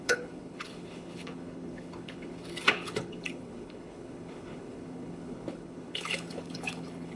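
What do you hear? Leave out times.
Liquid dripping and splashing, with a few sharp clinks, as a knife blade fresh from a ferric chloride etch is dipped in and handled in neutralizing solution.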